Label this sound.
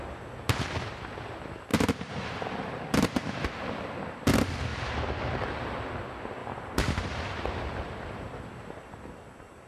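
fireworks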